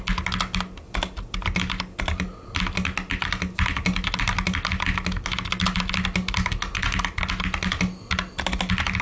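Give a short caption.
Typing on a GMMK TKL mechanical keyboard with Drop Halo Clear tactile switches.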